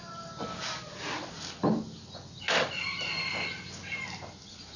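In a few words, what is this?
rooster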